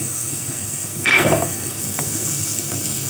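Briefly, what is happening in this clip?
Blue Band margarine melting and sizzling steadily in an aluminium kadhai, stirred with a wooden spatula.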